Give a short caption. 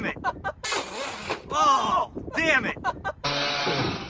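Traxxas Nitro Sport RC truck's nitro engine revving, its pitch rising and falling. Later it comes in shorter bursts as the truck drives off. It has no idle, and the owner suspects the clutch may be toast.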